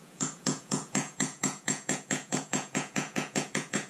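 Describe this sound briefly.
Hammer tapping a small socket to drive a push-on star clip onto the shaft of a Kenwood Chef mixer part.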